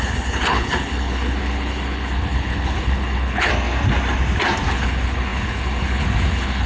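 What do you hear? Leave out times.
CAT tracked excavator's diesel engine running steadily as it digs soil.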